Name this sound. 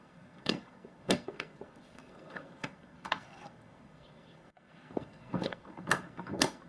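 slime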